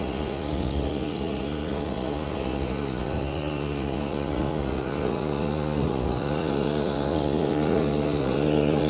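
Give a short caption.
A small motor on the bicycle running at a steady speed.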